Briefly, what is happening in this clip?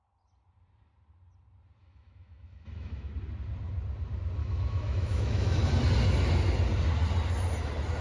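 Amtrak passenger train of Amfleet coaches passing through on the far track.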